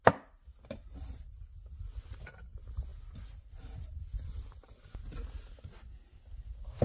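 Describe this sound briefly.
Knife chopping on a cutting board.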